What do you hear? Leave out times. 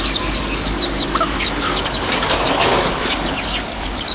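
Chickens and chicks peeping and clucking, with many quick high chirps.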